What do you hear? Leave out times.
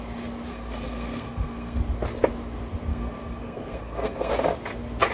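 Items being rummaged through and handled in an SUV's cargo area: scattered light knocks and clicks of objects set down and moved.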